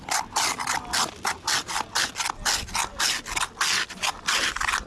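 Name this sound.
ice shaver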